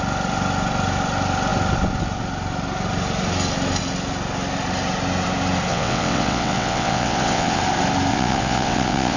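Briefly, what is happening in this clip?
MTD ride-on lawn tractor's engine running at a steady speed as the tractor drives over the lawn.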